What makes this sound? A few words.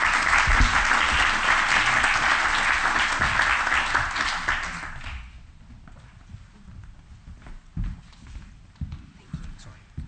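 applause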